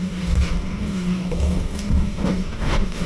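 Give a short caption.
Fillet knife cutting a cod on a cutting board: wet squishing and scraping of the blade through flesh, with a few sharp knocks of the knife on the board.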